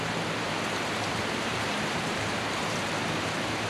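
Steady rain falling, an even hiss of rain on surfaces, with a faint low hum underneath.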